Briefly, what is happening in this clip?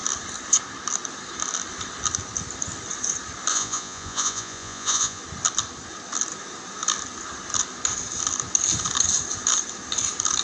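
Dry raw long-grain rice crunching and crackling in dense, irregular clicks.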